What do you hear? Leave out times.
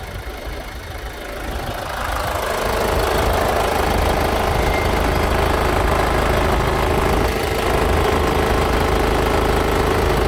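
2010 KIA Sorento's 2.0-litre diesel engine idling steadily.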